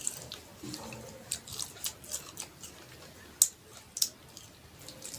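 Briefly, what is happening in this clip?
Close-miked wet chewing and mouth sounds of someone eating rice and curry by hand: a steady run of lip smacks and squelching clicks.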